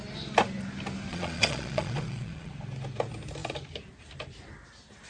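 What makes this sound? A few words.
mixer grinder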